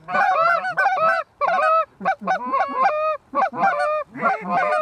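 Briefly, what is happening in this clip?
Canada goose honks and clucks, rapid and nonstop, several voices overlapping in quick succession.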